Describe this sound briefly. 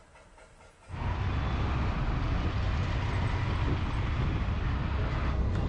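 Riding a motorbike or scooter: loud wind buffeting on the helmet-mounted microphone, with engine and road noise.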